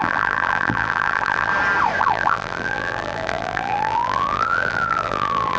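Emergency vehicle siren. It holds a steady horn-like tone for about two seconds, gives a quick warble, then goes into a wail that rises for about two seconds to a peak about five seconds in and falls off slowly.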